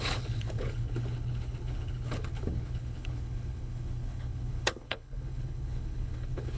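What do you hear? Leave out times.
A handful of separate small clicks and knocks from the controls of a GE 7-4545C clock radio being handled while its alarm is set.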